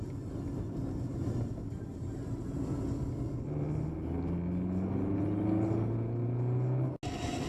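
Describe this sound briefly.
Car engine and road noise heard inside the cabin.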